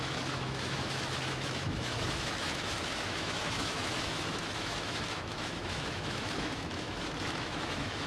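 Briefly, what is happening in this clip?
Heavy typhoon rain pelting a moving car in a steady, dense downpour, mixed with the hiss of tyres on the flooded road and a faint low engine hum.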